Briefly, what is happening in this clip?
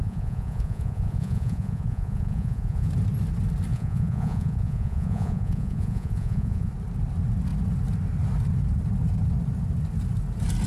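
Steady low road and engine rumble of a car driving, heard from inside the cabin, with three brief sharp clicks or knocks.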